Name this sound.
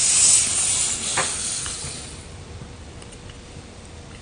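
compressed air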